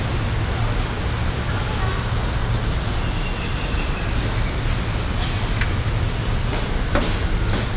Ln., Chenggong 1st Rd., Keelung City - Walking through the rail underpass
Traffic Sound, Walking through the rail underpass, Traveling by train
4 August 2016, ~08:00